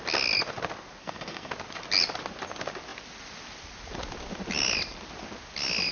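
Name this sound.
blue jay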